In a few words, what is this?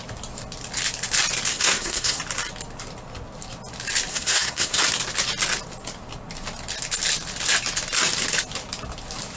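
card pack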